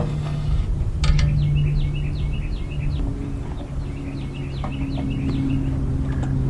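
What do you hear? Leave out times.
Small birds chirping in repeated quick runs of short rising notes, over a low steady hum. A few sharp clicks and knocks sound.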